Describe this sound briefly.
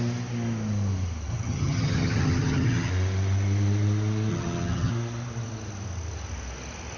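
A motor vehicle engine accelerating.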